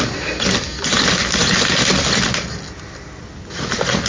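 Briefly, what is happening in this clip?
High-speed steering servo on an HPI Savage Flux RC truck whirring and chattering in repeated quick bursts as the steering is swung back and forth from the transmitter.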